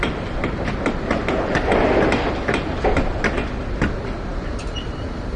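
Construction-site ambience: irregular sharp knocks and taps over a steady low rumble, with a swell of noise about one to two and a half seconds in.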